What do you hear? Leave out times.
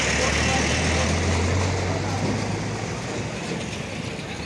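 Roadside traffic noise: vehicle engines running and passing, with indistinct voices.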